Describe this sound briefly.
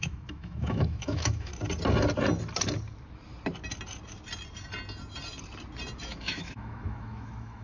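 Steel rebar clinking and rattling as a bar is handled and pushed into a drilled hole in a concrete block wall.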